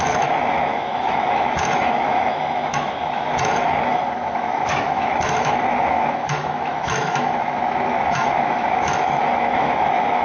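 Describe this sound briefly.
Antique Blaisdell engine-compressor running, firing hit-and-miss fashion.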